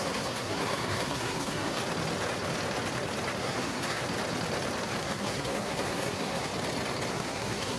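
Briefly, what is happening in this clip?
Small diesel tractor engine running steadily, driving a corn sheller that strips the kernels from the cobs, in one loud, even machine noise.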